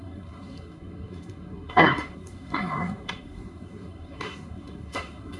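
Metal hand tools being handled and set down: a sharp clanking knock about one and a half seconds in, a rattling clatter a second later, then a few light clicks, over a steady low hum.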